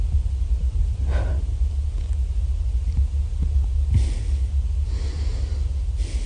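Spaghetti being slurped: short noisy sucking slurps, the loudest about four seconds in and again near the end, over a steady low hum.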